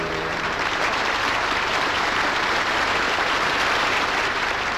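Audience applauding steadily, with the sung note and the accompaniment's final chord cutting off in the first half second.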